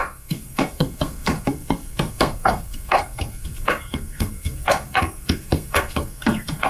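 Wooden spatula tamping a buttery crumb topping down into a metal baking pan: quick, irregular taps, about three a second.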